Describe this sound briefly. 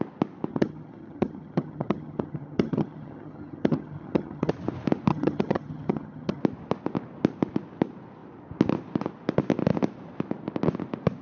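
Aerial fireworks display.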